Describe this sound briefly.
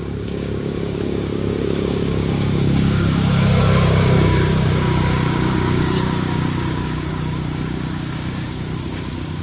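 A motor vehicle's engine passing by.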